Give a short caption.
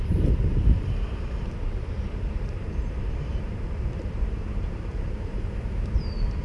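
Steady low outdoor rumble.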